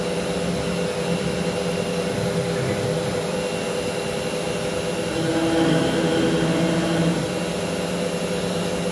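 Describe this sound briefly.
Mini five-axis CNC machine's spindle cutter working a wooden blank in a test cut, over a steady hum with several whining tones from the spindle and stepper motors.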